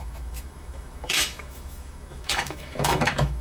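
Light metal clicks and clinks of a hex key and small parts being worked on an aluminum lathe headstock's belt housing, with one sharp click about one and a half seconds in and a short clatter about two and a half seconds in.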